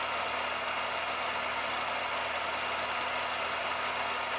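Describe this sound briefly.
A steady mechanical running noise with a constant hum, with no change in level or pitch.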